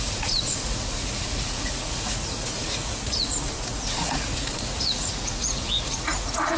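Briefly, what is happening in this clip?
Wooden spoon stirring rice and vegetables in an oiled frying pan.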